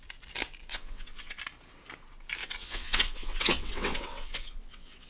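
Daiichiseiko Nogiscale 125 plastic fish-measuring tape handled and its tape pulled out of the case: a string of small plastic clicks and rustles, busiest around the middle.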